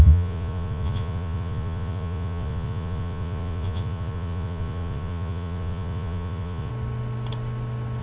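About five computer-mouse clicks, each a quick press-and-release pair, spread over several seconds above a steady low electrical hum. One dull low thump sounds just after the start.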